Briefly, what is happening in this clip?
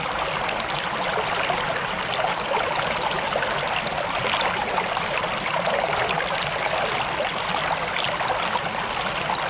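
Shallow rocky upland brook babbling steadily over and around stones, a continuous rush of flowing water.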